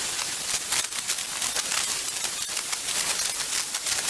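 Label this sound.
rain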